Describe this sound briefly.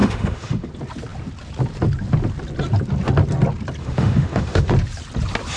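Water sloshing and slapping against plastic kayak hulls, with irregular bumps and knocks as an overturned kayak is gripped and pulled alongside another kayak.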